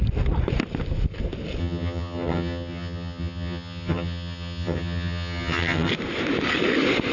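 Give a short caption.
Wind rushing over an action camera's microphone while snowboarding downhill, with the board's edge scraping and hissing over groomed snow, louder in spells as it carves turns.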